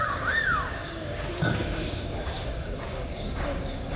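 A horse's hooves on arena dirt. In the first second there is a quick run of short rising-and-falling chirps, and about one and a half seconds in there is a single sharp knock.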